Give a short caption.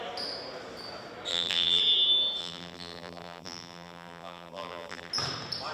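Volleyball play on a hardwood gym floor: repeated sharp ball hits and bounces, and players shouting, all echoing in the large hall.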